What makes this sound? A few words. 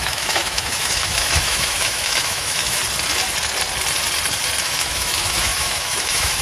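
frying pan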